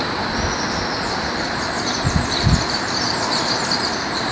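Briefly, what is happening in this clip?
Outdoor ambience.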